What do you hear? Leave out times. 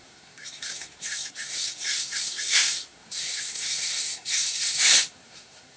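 Aerosol hair spray hissing from a can.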